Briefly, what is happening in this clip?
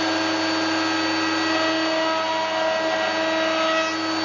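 Power tools running steadily in three back-to-back segments that each start and stop abruptly, among them a table-mounted router as a piece of wood is pushed along its fence past the bit.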